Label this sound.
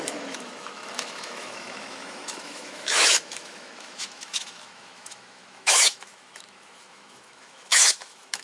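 sandpaper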